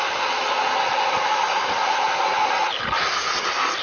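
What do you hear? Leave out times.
Angle grinder with a thin cut-off disc cutting through rusty steel plate: a steady high whine over a hiss of grinding.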